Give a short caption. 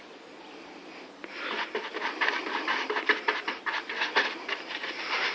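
Hand sanding: rapid back-and-forth rubbing strokes on vehicle bodywork.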